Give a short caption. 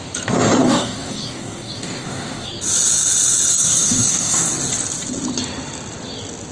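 Soldering iron sizzling softly on the solder joints of a Fiat Tipo Digiplex 2 ignition module as they are reflowed in a repair.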